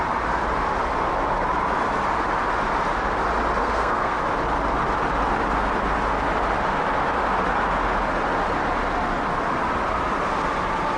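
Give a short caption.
City street traffic.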